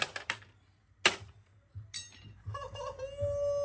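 A few sharp plastic clicks and knocks from the latch and casing of a plastic ATM cash box being handled. About two seconds in, a louder high, drawn-out voice-like sound begins, wavering and then held on one note.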